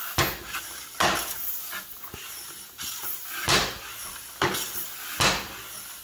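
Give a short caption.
Floor pump being worked in a long run of strokes, each a short whoosh of air, inflating a 16-inch bicycle tyre.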